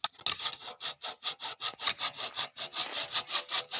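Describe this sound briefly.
The facing tool of an HDPE butt-fusion machine shaving the ends of a 90 mm HDPE pipe and tee flat before heat fusion.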